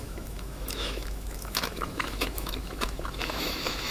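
People chewing khinkali dumplings close to the microphone: soft, wet mouth clicks and smacks, many small ones scattered through the stretch.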